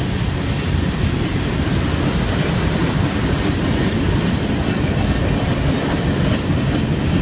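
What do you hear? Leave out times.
Canadian Pacific grain train's covered hopper cars rolling past on steel rails, with a steady low rumble from the wheels and trucks. Brief, faint high-pitched wheel squeals come through a few times.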